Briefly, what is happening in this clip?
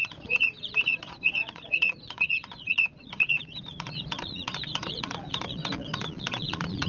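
A flock of domestic chicks peeping continuously in high, rapid calls.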